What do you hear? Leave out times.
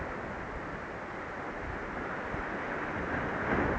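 Steady rush of a small sea swell washing onto a rocky shore.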